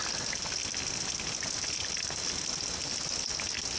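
Coleman camp oven with a chicken roasting inside: a steady sizzling hiss with many small crackles. A brief louder scrape just before the end.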